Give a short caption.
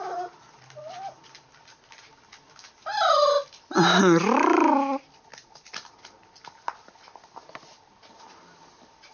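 Six-week-old puppies whining and crying.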